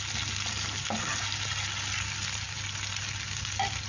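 Marinated chicken pieces sizzling in hot oil in a nonstick frying pan, with a steel spoon clicking against the pan twice as pieces are lifted out.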